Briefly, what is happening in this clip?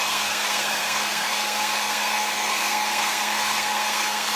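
Handheld hair dryer running steadily, an even rush of air over a constant motor hum with a faint steady whine.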